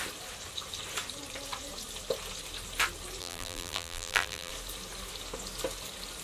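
Cauliflower florets snapping and being cut against an upright floor blade, with a few sharp cracks, over a steady crackling hiss from the wood fire in the clay stove. The sound cuts off abruptly near the end.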